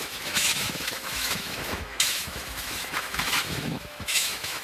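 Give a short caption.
Snow shovels, one with a yellow plastic blade, digging into packed snow: a run of repeated crunches and scrapes as the blades bite, lift and dump the snow.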